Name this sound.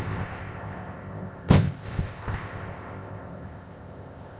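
fireworks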